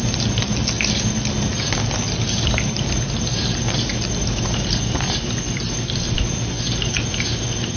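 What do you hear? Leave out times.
Crickets chirping in a steady, high-pitched chorus, with scattered faint clicks throughout.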